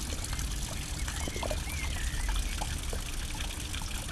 Mont-Saint-Guibert, Belgique - Rain on the nettles
We are in an abandoned farm. A constant rain is falling since this morning. A dismantled gutter dribble on the nettles.
Mont-Saint-Guibert, Belgium, 22 May 2016, 21:00